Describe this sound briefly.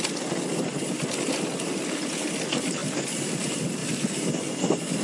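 Wind and trail noise from a mountain bike ride.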